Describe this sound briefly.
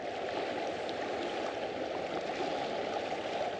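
Fast river current rushing and gurgling close by, a steady even rush of water.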